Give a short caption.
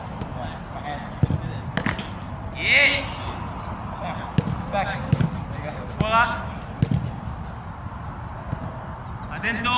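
Footballs struck hard during goalkeeper shooting practice.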